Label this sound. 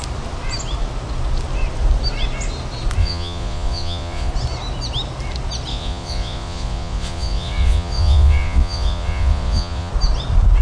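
bird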